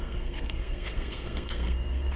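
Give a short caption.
Soft plastic rustling and small ticks of a trading card being slid into a thin clear plastic penny sleeve.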